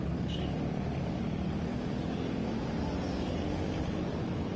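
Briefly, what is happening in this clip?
Dense road traffic passing close by, mostly motor scooters and motorcycles with some cars: a steady mix of small engines and tyre noise.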